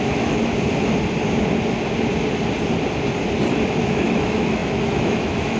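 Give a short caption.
Cabin noise of an 81-725.1 'Baltiets' metro car running at speed through a tunnel: a steady rumble and rush of wheels on rails with a faint steady hum, and a few sharper knocks.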